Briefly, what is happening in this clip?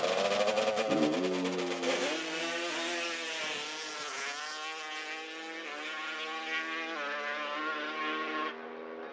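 Drag-racing ATV engines revving hard, the pitch climbing and falling in steps.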